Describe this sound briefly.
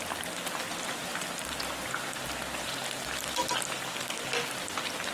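Battered chicken pieces deep-frying in hot oil.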